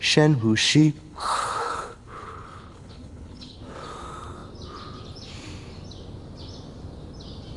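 A man taking deep breaths in and out on request during a stethoscope chest examination. One loud breath comes about a second in, followed by a run of softer, regular breaths, after a brief spoken request at the start.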